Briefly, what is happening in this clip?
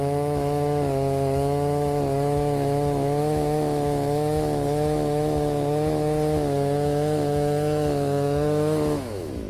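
Stihl chainsaw with a freshly sharpened chain cutting through a log at full throttle.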